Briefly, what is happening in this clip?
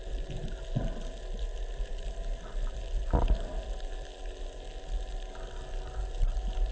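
Underwater rumble of water moving past a camera housing on a speargun.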